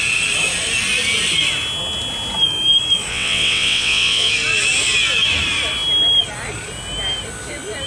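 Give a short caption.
Electric motors of an RC model Liebherr 960 excavator whining in short bursts as the boom, arm and bucket are worked. Each whine rises to a steady high pitch, holds, and drops away.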